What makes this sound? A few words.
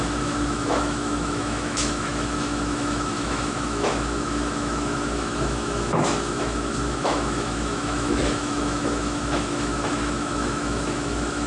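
spatula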